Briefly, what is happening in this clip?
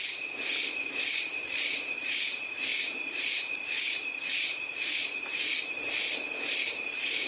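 Night insects calling.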